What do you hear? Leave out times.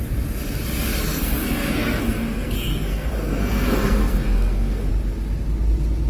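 Car driving along a city road: steady low road and engine rumble heard from inside the car, with a few brief louder rushes of noise.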